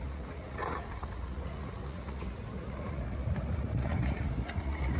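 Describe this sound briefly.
Skateboard wheels rolling on a concrete skatepark surface, a steady low rumble with a few short clacks.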